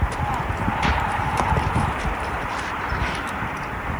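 A Quarter Horse mare's hooves on soft arena dirt as she stops from a lope: a heavy thud right at the start, then a few softer hoof falls fading away as she settles to a stand.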